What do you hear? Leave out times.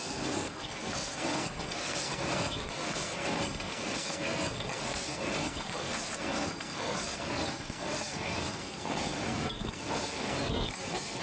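Automatic paper cup forming machine running together with its double-wall cup sleeve machine.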